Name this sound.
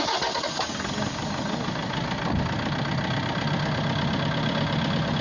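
engine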